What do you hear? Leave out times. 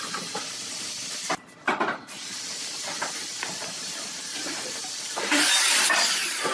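Pine boards being handled on steel pipe clamps: sharp wooden knocks as boards are set down and short rubbing scrapes as they slide against each other and the clamp bars.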